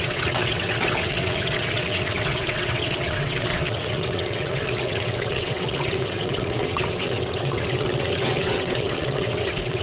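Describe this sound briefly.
Pork belly sizzling on a hot grill.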